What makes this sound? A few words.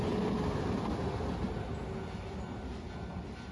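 level crossing bell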